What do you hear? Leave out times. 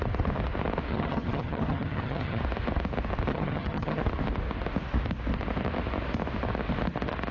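Aerial fireworks display: gold crackling shells bursting overhead, making a dense, steady crackle with many sharp pops.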